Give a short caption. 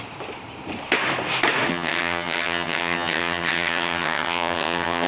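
Low steady outdoor background.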